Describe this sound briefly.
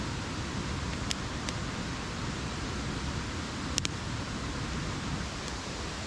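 Campfire of split logs burning.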